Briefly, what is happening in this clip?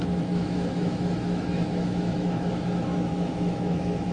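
Steady low mechanical hum with a fainter higher whine, over a constant wash of noise.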